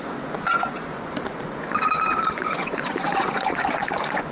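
Water poured into a backpacking cook pot: a single light clink, then about two seconds in a gurgling, trickling pour that runs for a couple of seconds and stops shortly before the end.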